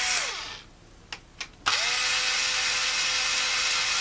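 Power screwdriver with a Torx bit driving screws into the motor housing. One run winds down about half a second in, followed by a couple of small clicks. A second run spins up at about two seconds, holds a steady whine and winds down at the end.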